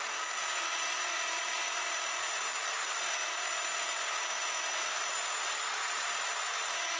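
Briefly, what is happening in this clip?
Electric power drill running at speed with a steady whine as its twist bit grinds into a smartphone's glass screen.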